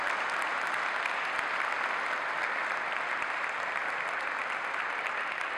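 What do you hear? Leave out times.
Audience applauding.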